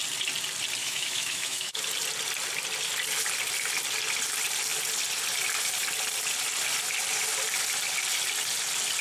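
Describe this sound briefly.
Oil sizzling in frying pans as chopped onion and chicken thighs fry, a steady hiss that changes level abruptly several times.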